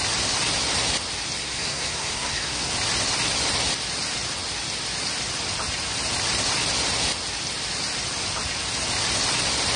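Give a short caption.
Heavy rain mixed with falling hail, a dense steady hiss of pellets and water on the ground and yard objects.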